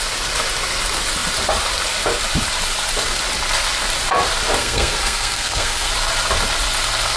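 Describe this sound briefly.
Cooked rice frying with minced garlic in oil in a saucepan.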